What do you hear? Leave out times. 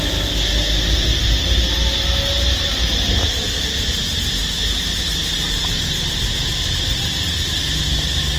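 Steady, high-pitched drone of insects that goes on without a break.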